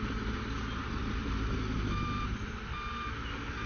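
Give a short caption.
Diesel engines of a crawler bulldozer and tipper dump trucks running.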